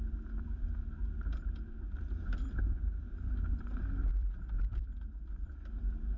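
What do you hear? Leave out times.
Toyota Hilux heard from inside the cab while driving over a rough dirt track: the engine runs with its pitch rising and falling under a heavy low rumble, and scattered knocks and rattles come from the cab and body over the bumps.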